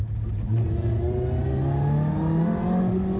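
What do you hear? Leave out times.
Lotus Elise's four-cylinder engine heard from inside the cabin, driven hard.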